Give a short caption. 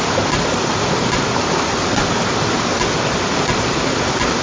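Steady rush of water from a churning river outflow.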